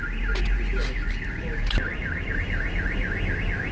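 Car alarm siren warbling rapidly up and down, several sweeps a second, over a low rumble, with a single sharp click about two seconds in.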